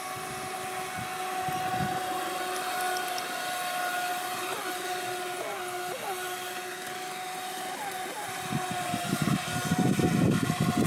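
Brushless electric motor of an RC jet boat running on the water, a steady high whine with a few brief dips in pitch as the throttle eases off and comes back. From about nine seconds in, a louder, uneven low rumbling joins it.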